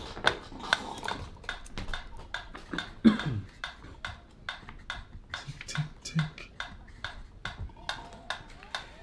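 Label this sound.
metronome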